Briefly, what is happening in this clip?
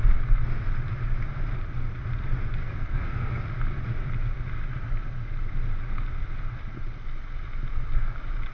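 Wind buffeting a GoPro action camera's microphone over the steady rumble of mountain bike tyres rolling on a gravel trail at speed.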